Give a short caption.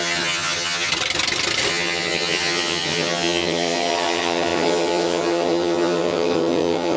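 Mud-bog trucks' engines revving hard as they drive through a mud pit.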